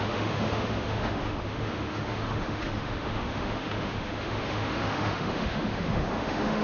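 Sea waves washing and splashing against a rocky shoreline, with wind on the microphone.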